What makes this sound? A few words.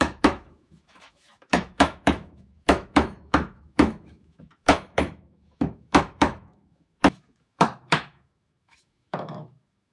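hammer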